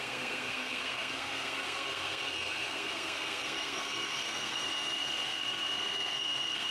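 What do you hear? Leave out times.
Arno stand mixer's 300-watt motor running with the bowl off.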